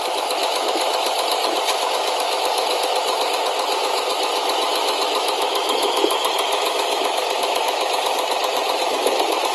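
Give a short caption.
Hesston 1880DT tractor's diesel engine running steadily, with a few light knocks along the way.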